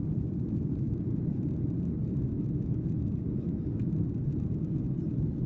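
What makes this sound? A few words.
airliner cabin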